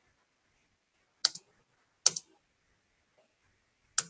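Two short, sharp clicks a little under a second apart over near silence: a computer being clicked to advance a slideshow build.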